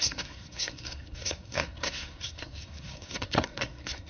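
Tarot cards being shuffled by hand: a run of short, irregular card snaps and riffles, with one sharper snap near the end.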